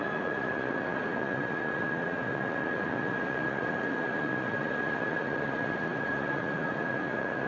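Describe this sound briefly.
Aérospatiale AS350B Squirrel helicopter running, heard from inside the cabin: a steady high whine from its Turbomeca Arriel turboshaft engine over a constant rushing noise from the engine and rotor.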